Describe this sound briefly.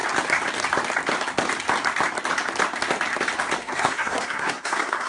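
A small crowd applauding.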